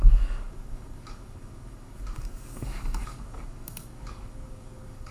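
Scattered light clicks and taps from working the computer on which the slide is being annotated, with a louder low thump about a third of a second in.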